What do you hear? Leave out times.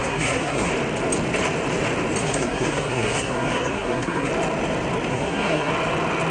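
Broad Street Subway train running: a steady rumble with a low, constant hum and faint scattered ticks.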